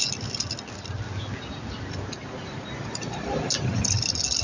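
Small die-cast toy truck's wheels rolling and rattling over rough concrete as it is pushed by hand, with a quieter stretch in the middle, a sharp click about three-quarters of the way through, and more gritty rolling rattle near the end.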